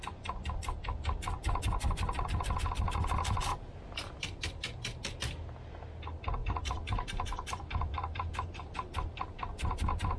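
Small paintbrush dabbing paint onto a weathered driftwood plank: quick dry taps, about seven a second, in runs broken by short pauses about three and a half and five and a half seconds in.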